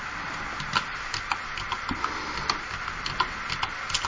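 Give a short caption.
Typing on a computer keyboard: quiet, irregular keystroke clicks.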